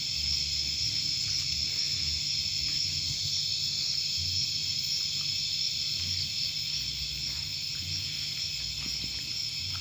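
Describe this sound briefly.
Steady chorus of crickets and other night insects, several high shrill tones held without a break, over a faint low rumble.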